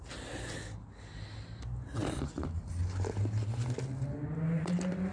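Soft scraping and crunching handling noises with a sharp click about four and a half seconds in, over a faint low hum that rises slightly in pitch in the second half.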